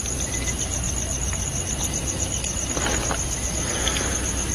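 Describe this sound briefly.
Night insects, crickets, chirping in a steady, high, fast-pulsing trill.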